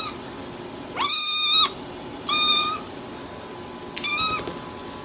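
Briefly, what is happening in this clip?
Young kitten meowing over and over.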